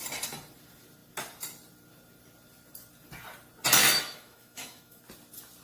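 Metal chopsticks and spoons clicking against dishes at a meal table, short scattered clicks and knocks. About three and a half seconds in comes the loudest sound, a noisy half-second sip of soup from a spoon.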